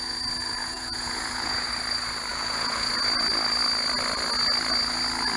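A T-REX 600-class RC helicopter hovering low, its rotor and motor making a steady whine with a rushing rotor noise. The noise grows louder about halfway through.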